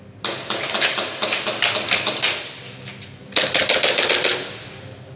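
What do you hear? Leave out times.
Airsoft guns firing rapid strings of shots.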